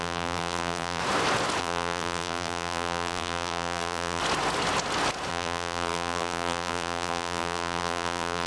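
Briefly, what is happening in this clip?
Steady rain falling on trees and grass.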